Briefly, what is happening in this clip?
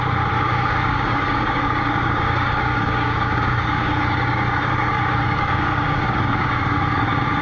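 Motorcycle engine running at low revs in slow traffic, picked up from the rider's position.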